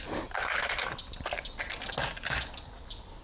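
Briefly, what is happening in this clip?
Handling .22 LR cartridges and their boxes at a shooting bench: scattered small clicks and crunchy rustling as rounds are picked out and fed to a tube-fed semi-auto rifle.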